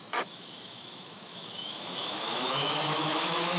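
Two short clicks, then a quadcopter's motors and propellers spinning up, the whine and buzz growing louder over about three seconds as it lifts off the grass and settling into a steady hover.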